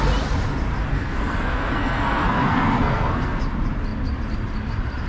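Road traffic: cars passing on a city road, the tyre and engine noise swelling to its loudest about halfway through and then easing off.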